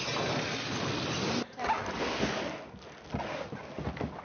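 A monster truck crushing a car: glass shattering and metal crunching in a dense crash that cuts off suddenly about one and a half seconds in. Then quieter cardboard rustling and knocks as a bike is lifted out of its shipping box.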